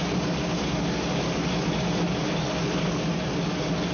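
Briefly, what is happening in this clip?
A 434 cubic-inch small-block Chevrolet V8 built for 514 hp, running on an engine dyno at a steady speed with no revving.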